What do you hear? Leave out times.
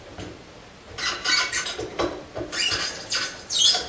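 Vise grips working a torch-heated nut and seized stud held in a bench vise: irregular metal clicks, scraping and short squeaks as the threads are turned and loosened.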